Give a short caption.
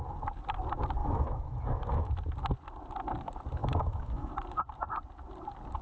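Underwater noise picked up by a camera held under the sea: a muffled low rumble of moving water with many scattered clicks and crackles.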